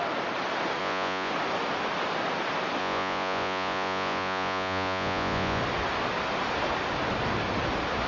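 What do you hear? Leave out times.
Steady rush of flowing river water, an even hiss that holds without a break.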